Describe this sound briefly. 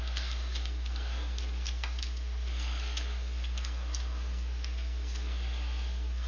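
Keystrokes on a computer keyboard in short irregular runs, over a steady low electrical hum.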